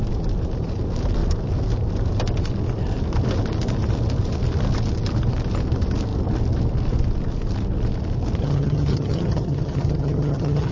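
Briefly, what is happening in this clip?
Rain and gusty wind from a thunderstorm: a steady rushing noise with a heavy low rumble of wind on the microphone and many small drop ticks.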